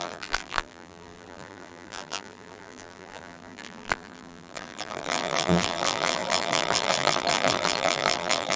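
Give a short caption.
Antique Victorian hand-crank sewing machine stitching through denim.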